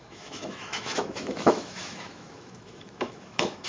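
Sheets of 12x12 patterned scrapbook paper rustling and rubbing against each other as they are handled in a stack, with a few sharp flicks or taps of the paper edges, the sharpest in the second half.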